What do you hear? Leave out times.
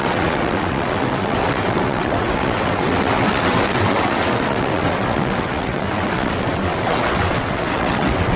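Steady rush of sea surf washing against the shore, with some wind.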